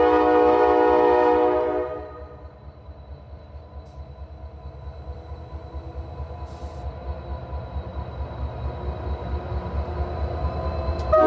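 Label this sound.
train horn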